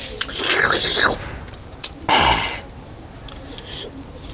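Someone eating a spoonful of mak mao berries: wet slurping and lip-smacking mouth noises, with a short louder slurp about two seconds in and a few sharp clicks.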